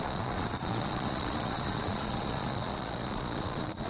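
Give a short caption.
Evening field ambience: insects chirring in a steady high tone.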